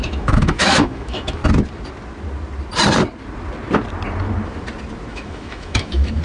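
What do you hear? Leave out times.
About a dozen irregular sharp clicks and knocks, some in quick pairs and threes, from small metal framing hangers and a cordless drill being handled and set against a wall, over a low steady rumble.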